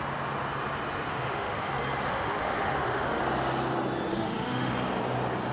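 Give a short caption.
Distant Alco 930 class diesel locomotive approaching, its engine a low steady drone under a wide hiss of wind and road noise.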